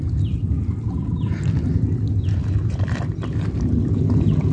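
Water trickling and splashing as a gill net is handled and small fish are picked from it by people standing in shallow water, over a steady low rumble.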